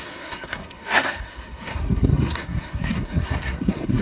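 Footsteps on a dirt trail, irregular and uneven, with low rumble on a handheld microphone.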